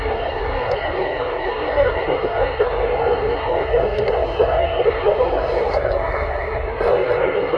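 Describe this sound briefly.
CB radio speaker playing received skip: a hiss of band noise with faint, warbling, garbled voices from distant stations.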